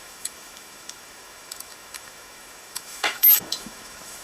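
Small metal baitcasting reel being handled after reassembly: a few faint ticks, then about three seconds in two sharp metallic clinks, the second ringing briefly.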